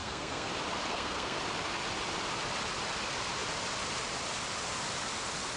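Hot spring outflow cascading down a rocky bank and over stones close by: a steady rushing splash of falling water.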